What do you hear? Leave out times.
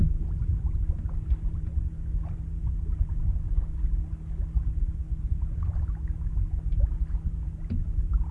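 Wind buffeting the microphone and water running along the hull of a sailboat under sail, as a fluctuating low rumble with a steady low hum beneath it. Faint light knocks and splashes come now and then.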